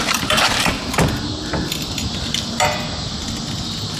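A few light metallic clinks and knocks: a quick cluster in the first second and one more sharp knock a little under three seconds in, over a faint low hum.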